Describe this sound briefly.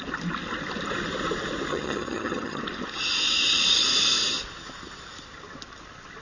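Scuba diver breathing through a regulator underwater: slow inhalations through the demand valve.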